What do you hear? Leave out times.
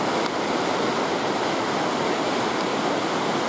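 Ocean surf breaking and washing ashore: a steady, unbroken rush of water.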